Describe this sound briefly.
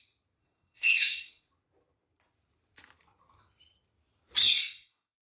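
Red-fronted kakariki (red-crowned parakeet) giving four short, loud calls.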